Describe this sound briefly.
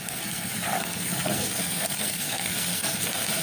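Sliced red onions sizzling steadily as they fry in vegetable oil in an aluminium pot, while a wooden spatula stirs them with short scrapes against the pot now and then.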